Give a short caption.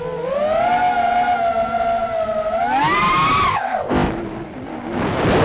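Motors and propellers of an Armattan Rooster 6-inch FPV quadcopter whining in flight, the pitch swooping up and down with the throttle.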